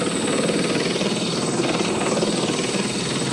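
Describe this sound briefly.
Helicopter flying, a steady dense rotor chop with a thin high whine above it. It is spatialised as 3D sound, so over headphones it moves around and over the listener's head.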